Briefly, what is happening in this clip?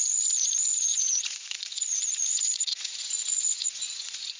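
Angle grinder with a flap disc running, a high-pitched whine that wavers and dips in pitch as the disc is worked against the rusty steel axe head to grind off the rust.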